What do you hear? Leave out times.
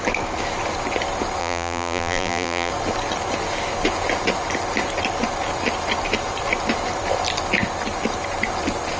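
A person chewing mouthfuls of a soft burger (a plant-based Impossible Whopper) close to the microphone: small wet mouth clicks over a steady low hum.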